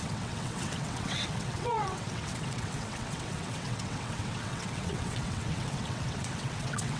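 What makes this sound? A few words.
rain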